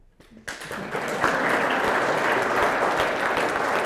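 An audience and a panel applauding, many hands clapping at once. It starts suddenly after a brief hush, about half a second in, and holds steady.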